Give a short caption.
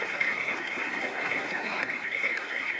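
Spinning reel being cranked steadily, a continuous whirr from its gears and line.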